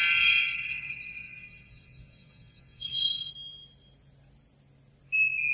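Organ playing high sustained chords in short separate phrases: a chord dying away at the start, a brief high chord about two and a half seconds in, and a new, fuller chord entering near the end.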